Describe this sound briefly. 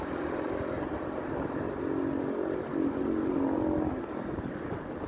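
Motorcycle engine running at road speed over a steady rush of wind and road noise; the engine note rises and falls a few times as the rider speeds up and eases off.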